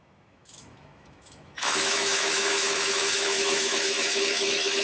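Cordless power driver whirring steadily for about four seconds, backing out an intake-manifold screw; it starts suddenly about one and a half seconds in.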